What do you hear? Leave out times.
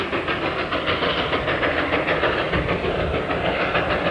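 North British-built Hudson steam locomotive R711 working hard as it approaches.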